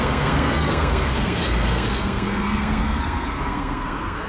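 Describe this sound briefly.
Street traffic at a busy intersection: vehicle engines running and tyre noise.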